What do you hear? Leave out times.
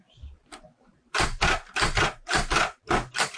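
Clover 810S typewriter being typed on in short bursts.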